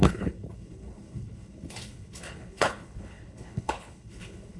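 A fork clicking and scraping against a mixing bowl while shredded cabbage and carrots are stirred into an egg batter: scattered, uneven taps with soft stirring between them.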